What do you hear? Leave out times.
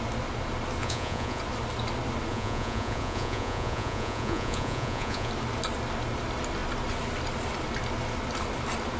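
Biting into and chewing a slice of pizza, with scattered faint mouth clicks, over a steady low hum and hiss.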